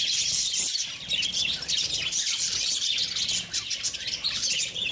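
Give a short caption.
A large flock of budgerigars chattering with dense, unbroken high chirping, with wings fluttering now and then as birds hop about while feeding.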